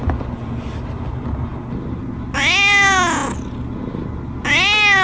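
Brown tabby cat meowing twice, each call about a second long and arching up then down in pitch.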